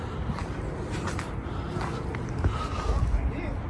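Footsteps on dirt and litter, with wind rumbling on the microphone and a faint, indistinct human voice.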